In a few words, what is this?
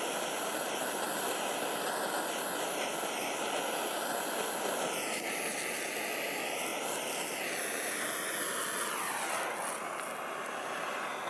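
propane torch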